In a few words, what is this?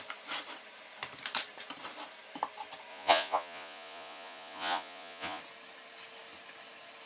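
cordless drill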